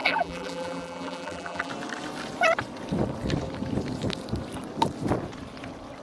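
A wet nylon gill net being pulled hand over hand out of water, with water dripping and splashing off the mesh. Two short, wavering animal calls cut in, the loudest sounds, one near the start and one about two and a half seconds in. A passing motor vehicle's engine falls in pitch and fades over the first half.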